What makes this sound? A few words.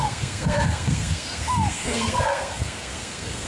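animal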